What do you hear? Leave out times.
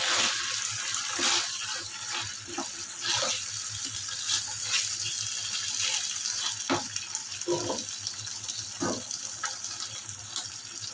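Chicken in white gravy sizzling and bubbling in a frying pan, the sound rising sharply as the lid comes off, while a wooden spatula stirs and scrapes against the pan.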